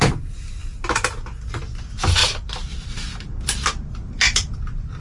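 Plastic tub of pre-workout powder being handled on a wooden table: its screw lid is worked off and on, with scattered clicks and plastic rustles and two knocks, one just after the start and one after about two seconds. A steady low hum runs underneath.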